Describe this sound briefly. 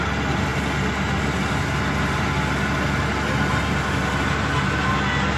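John Deere 5105 tractor's three-cylinder diesel engine idling steadily, heard from on the tractor.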